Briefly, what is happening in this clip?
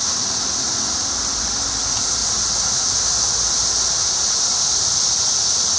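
Chorus of 17-year periodical cicadas.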